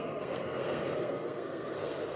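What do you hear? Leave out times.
RC 8x8 dump truck's simulated diesel engine sound from its sound kit, running steadily and rising and falling in pitch several times with the throttle as the truck drives off.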